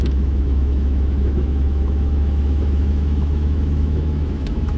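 Steady low rumble of a car's engine and tyres on a rain-wet road, heard from inside the cabin.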